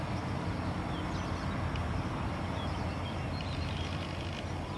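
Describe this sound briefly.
A steady low engine hum.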